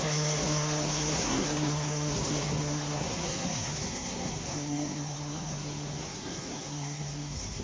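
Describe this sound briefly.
KORAIL electric locomotives hauling a freight train of tank wagons, running past close by with a loud, steady low hum and a hissing fan noise.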